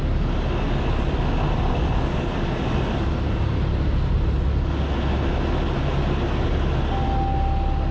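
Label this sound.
truck engine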